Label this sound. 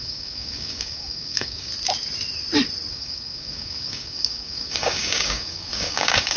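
cassava harvesting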